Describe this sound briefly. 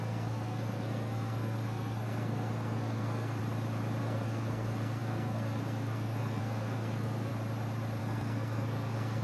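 Cirrus single-engine piston airplane's engine and propeller heard from inside the cockpit, a steady low drone that holds the same pitch and level throughout.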